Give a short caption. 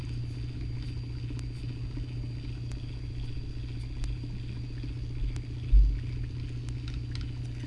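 Electric rod-turning motor running with a steady low hum while it spins the fishing rod.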